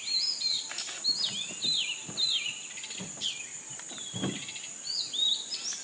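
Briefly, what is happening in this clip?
Birds chirping over and over in short, quick rising-and-falling calls, over a steady high-pitched whine; fairly faint.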